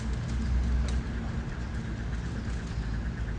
Nangang Park, Taipei - Frogs calling
Frogs calling, Rode NT4+Zoom H4n
南港區, 台北市 (Taipei City), 中華民國